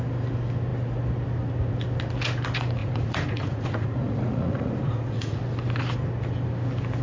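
Paper notebook pages being leafed through by hand: a handful of short flicks and rustles of paper, over a steady low hum.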